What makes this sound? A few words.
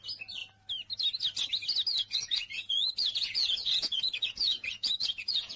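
white-eye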